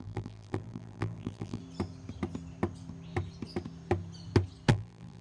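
A pair of hand drums slapped with open palms: a quick, slightly uneven run of beats about three or four a second, the two loudest near the end.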